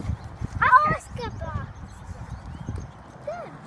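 Irregular soft thuds of two labradoodles scrambling and jumping on the grass close by, their paws landing in a quick uneven patter that fades out about three seconds in.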